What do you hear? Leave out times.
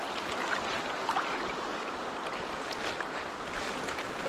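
Shallow stream running steadily.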